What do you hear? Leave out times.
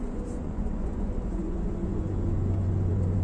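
Inside the cabin of a BMW E60 530i on the move: the 3.0-litre straight-six petrol engine hums steadily over tyre and road noise.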